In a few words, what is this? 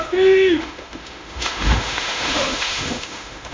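water splash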